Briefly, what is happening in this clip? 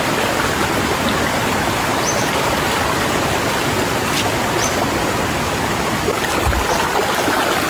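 Steady rush of a flowing jungle stream.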